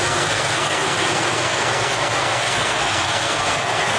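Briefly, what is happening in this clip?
Several dirt semi late model race cars' V8 engines running hard at racing speed together, a loud, steady mix of engine and exhaust noise.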